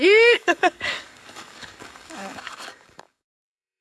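Women laughing together: two high, loud laughs in the first half second, then quieter laughter and voices trailing off, before the sound cuts off about three seconds in.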